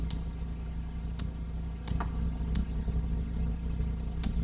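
Computer mouse clicking about six times at uneven intervals, over a low steady hum.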